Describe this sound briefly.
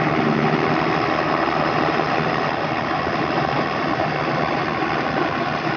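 Mercedes W14 Formula 1 car's turbocharged V6 hybrid engine on a wet track.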